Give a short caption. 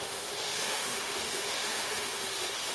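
ÖBB Railjet passenger coaches running past at speed.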